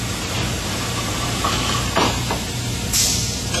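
Shot blast machine running with its dust collector and abrasive reclaim system humming steadily while its door closes. There is a single clunk about two seconds in and a short burst of hiss just after three seconds.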